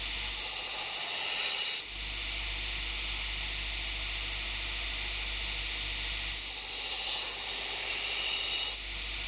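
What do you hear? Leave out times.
Electric belt grinder running with a steel cleaver blade held against the abrasive belt, a steady hissing grind over the motor's hum, as the old blade is ground down. The sound changes abruptly several times.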